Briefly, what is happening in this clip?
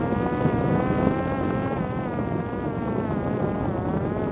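Parrot Disco fixed-wing drone in flight: its brushless electric motor and rear pusher propeller running with a buzzing whine whose pitch dips slightly a few times, over heavy wind rush on the onboard microphone.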